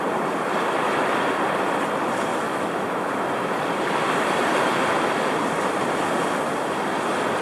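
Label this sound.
ocean waves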